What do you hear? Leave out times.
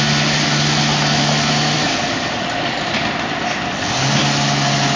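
Ride-on miniature railway train running on its track.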